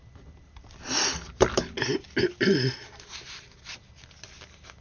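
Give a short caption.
Things being handled on a desk.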